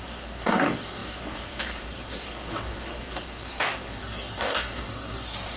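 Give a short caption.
Scattered knocks and clicks of kitchen items being handled and set down on a counter, about seven in all.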